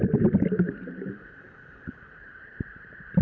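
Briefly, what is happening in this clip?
Scuba diver breathing underwater.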